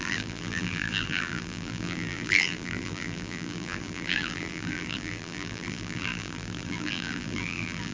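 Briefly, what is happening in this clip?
Wild wetland birds calling.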